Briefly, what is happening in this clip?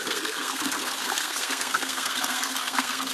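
Push-button toilet flush.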